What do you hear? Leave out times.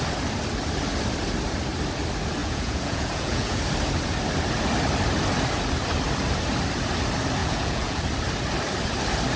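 Derecho straight-line winds and driving rain: a steady rushing noise with gusts buffeting the microphone.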